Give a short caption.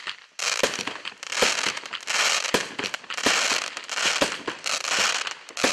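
A Bright Star 'Prime Rain' 25-shot, 500-gram fireworks cake firing.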